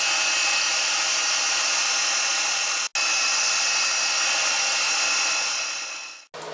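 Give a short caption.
Handheld burnishing/polishing machine with a red abrasive drum wheel running against an aluminium tube in a lathe: a steady high motor whine with a gritty rasp.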